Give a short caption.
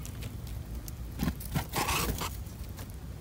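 Small birds feeding on seed in snow.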